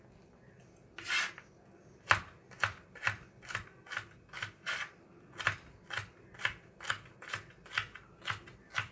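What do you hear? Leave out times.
Chef's knife slicing a green bell pepper into strips on a plastic cutting board.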